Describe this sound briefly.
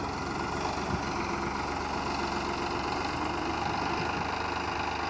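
Tractor's diesel engine running steadily while it pulls a multi-row seed drill through loose tilled soil.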